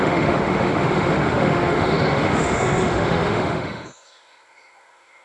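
Tractor engine running steadily at idle. It fades out about three and a half seconds in, leaving faint bird chirps.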